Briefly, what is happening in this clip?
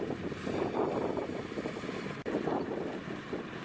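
Kubota DC105X combine harvester running steadily under load as it cuts and threshes rice.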